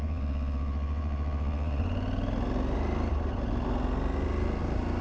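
Aprilia Tuareg 660's parallel-twin engine running steadily as the motorcycle sets off, its pitch rising a little about two seconds in.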